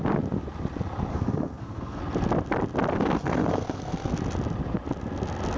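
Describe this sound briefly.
Aprilia Pegaso 650 Strada's single-cylinder engine running as the motorcycle is ridden, mixed with wind noise on the microphone that swells in several short surges.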